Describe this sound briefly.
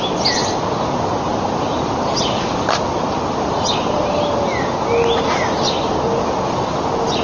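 Outdoor ambience.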